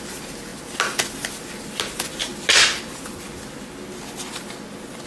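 Tarot cards being handled and drawn from the deck: a few light clicks and snaps, then one louder, brief rustle of cards about two and a half seconds in.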